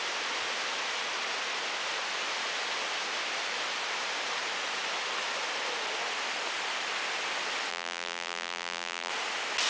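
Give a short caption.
A waterfall cascading down rock, heard as a steady rushing of water.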